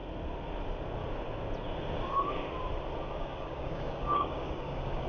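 Motorcycle riding along at steady speed: a continuous engine drone mixed with road and wind rush, with two brief faint tones about two seconds apart.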